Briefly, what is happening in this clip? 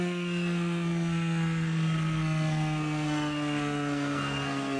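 Tuned 140cc two-stroke motorcycle engine with a racing exhaust, run hard on a chassis dyno. It revs up through the gears.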